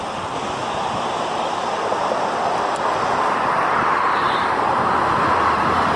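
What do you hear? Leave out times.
Air Canada Boeing 787's twin GEnx turbofans spooling up to takeoff thrust during the takeoff roll.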